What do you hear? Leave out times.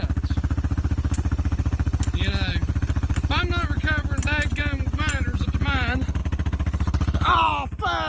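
An ATV (four-wheeler) engine running steadily at a low drone.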